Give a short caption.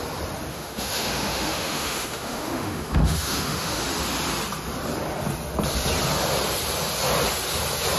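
Carpet-cleaning extraction wand working wet carpet.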